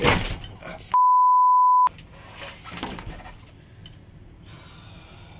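A censor bleep: a steady, loud 1 kHz tone lasting about a second, covering a swear word. It comes just after a short burst of clattering noise.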